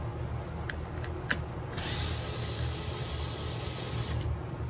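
DeWalt cordless screwdriver running for about two and a half seconds in the middle, backing a screw out of the bottom of a chainsaw's rear handle. Before it, a few small clicks of the bit being set on the screw.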